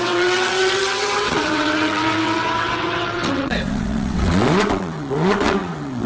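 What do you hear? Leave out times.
Porsche 991 GT3 flat-six engine through a Fi Exhaust catless downpipe and valved cat-back system, accelerating hard up through the gears with rising pitch and quick drops at each upshift.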